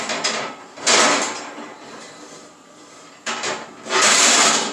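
Metal clatter and scraping of an oven rack and door as a cast iron skillet is set upside down in the oven. There is a clatter at the start, a sliding scrape about a second in, and a louder one about four seconds in.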